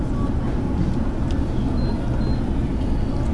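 Steady low rumble of restaurant room noise and the exhaust hoods over the tabletop grills, with a few faint clicks of chopsticks on dishes. Two short high beeps sound near the middle.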